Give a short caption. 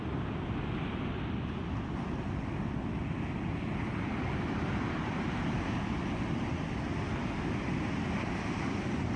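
Breaking surf washing in, a steady noise with wind rumbling on the microphone.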